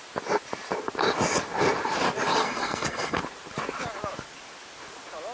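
Splashing of feet wading through shallow river water, a quick run of splashes over the first few seconds that thins out as the wader reaches the bank. A faint voice is heard near the end.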